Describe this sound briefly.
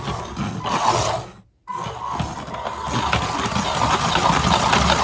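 Beetleweight combat robot driving on a wooden floor: its electric drive motors whine and its wheels rumble over the boards. The sound comes in three runs, each cut off suddenly.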